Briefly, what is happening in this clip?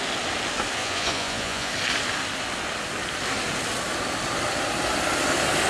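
Heavy diesel dump trucks loaded with crushed concrete pulling away and driving past, their engines working under load with the engine note stepping in pitch.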